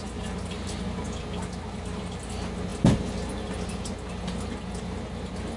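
A single sharp knock a little past halfway, with a few light clicks before it, as the 3D-printed plastic supercharger housing is handled and set down on a wooden workbench, over a faint steady hum.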